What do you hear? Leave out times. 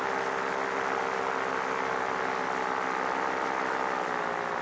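Paramotor engine and propeller running steadily in low flight, the engine pitch rising and falling a little several times.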